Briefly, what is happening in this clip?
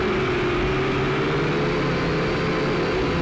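Quadcopter's electric motors and propellers buzzing loudly, heard from on board the craft, several whining tones whose pitch wavers gently up and down as it holds its height.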